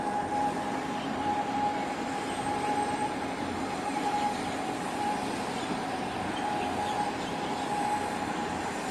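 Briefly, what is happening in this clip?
Steady mechanical drone of a 115,000-tonne crude oil tanker under way close by, with a constant hum running through it.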